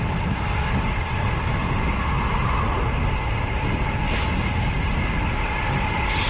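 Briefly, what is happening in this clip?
Wind rushing over the camera microphone on a road bicycle going fast downhill, a steady low rumble.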